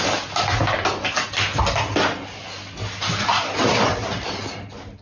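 Aluminium foil burger wrapper crinkling and rustling in irregular scratchy bursts as a beagle puppy noses and licks crumbs off it, fading out near the end.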